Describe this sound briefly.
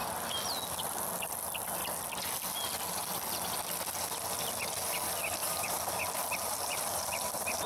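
Bacon and eggs sizzling and crackling in a skillet over a campfire, with scattered sharp pops.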